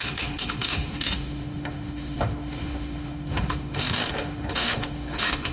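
Ratchet wrench clicking in several short runs, with a single click between them, as a spark plug socket on it turns the spark plug out of a small two-stroke dirt bike engine.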